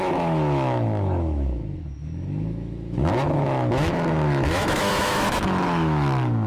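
Acura RSX's four-cylinder engine revved hard twice. Each time the pitch climbs, holds high for a couple of seconds, then falls back toward idle.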